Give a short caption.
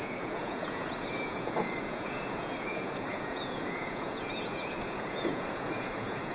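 Steady jungle-river ambience: an even hiss under many short, high chirps and calls from insects and birds, with a few faint knocks or splashes.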